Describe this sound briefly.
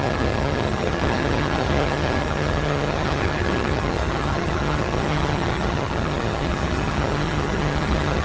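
Ship's engine-room machinery running: a loud, steady din with a low hum and a thin, high steady whine over it.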